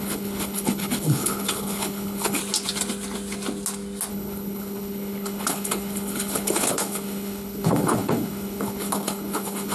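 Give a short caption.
Thin latex gloves being pulled onto the hands, with irregular rubbery rustles and short snaps, over a steady low electrical hum.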